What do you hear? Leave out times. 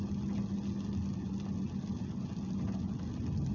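Car driving on a wet road, heard from inside the cabin: steady engine and road noise.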